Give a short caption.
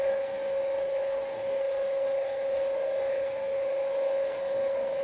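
A loud, steady hum held at one constant pitch, with faint voices of people on the slope behind it.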